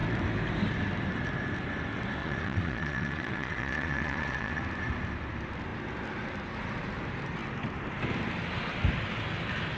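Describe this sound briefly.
Car engine and road noise heard from inside the cabin while driving.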